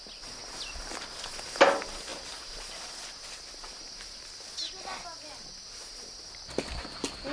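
Steady high-pitched drone of insects, with footsteps on dirt and a single sharp knock about one and a half seconds in.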